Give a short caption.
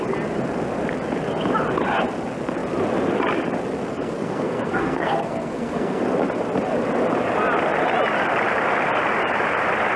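Tennis rally heard on a TV broadcast.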